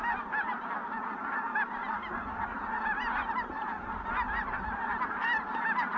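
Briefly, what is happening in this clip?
A large flock of geese, Ross's geese among them, calling all at once in a dense, continuous chorus of overlapping honks and yelps.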